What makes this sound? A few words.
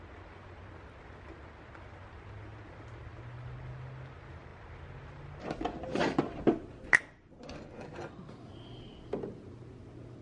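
rain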